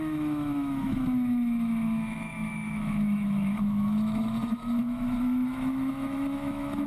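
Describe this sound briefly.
Sport motorcycle engine heard from on board on a circuit lap, its note climbing as the rider accelerates and falling back as he eases off for corners, several times over.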